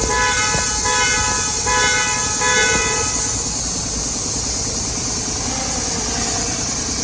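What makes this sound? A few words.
horn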